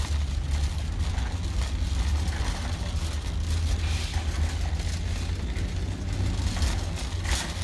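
Shopping cart rolling over a concrete store floor: a steady low rumble from the wheels, with a few sharp rattles of the wire basket near the end.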